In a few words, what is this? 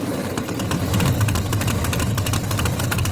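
car engine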